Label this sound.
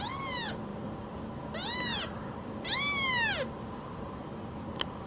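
kitten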